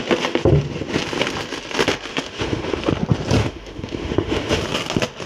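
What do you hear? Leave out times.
Bubble wrap crinkling and rustling as it is pulled off and unwrapped by hand, with scattered sharp crackles and taps.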